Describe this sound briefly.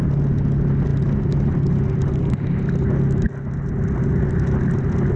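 Ducati Monster S2R's air-cooled L-twin engine running steadily at highway cruising speed.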